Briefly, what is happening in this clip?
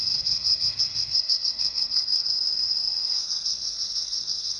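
Cicadas singing.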